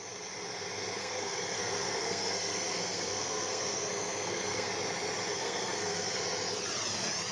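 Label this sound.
power tool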